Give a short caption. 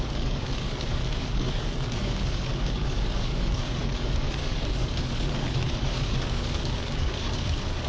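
Heavy rain drumming steadily on a car's roof and windshield, heard from inside the cabin, over a low, steady rumble of the car.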